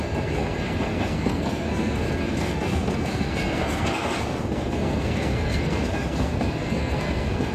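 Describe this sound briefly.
Freight train of hopper wagons rolling past close by: a steady loud rumble, with the wheels clattering clickety-clack over the rail joints.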